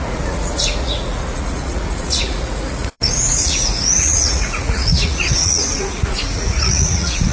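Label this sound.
bird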